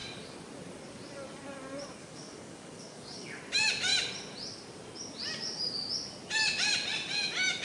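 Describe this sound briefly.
Red-breasted parakeets calling.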